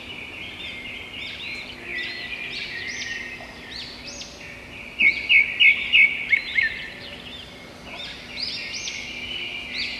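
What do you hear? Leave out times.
Small songbirds chirping and twittering.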